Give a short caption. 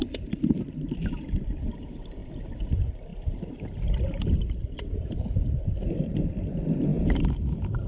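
Muffled underwater rumble of river current picked up by a submerged camera, with scattered small clicks and taps.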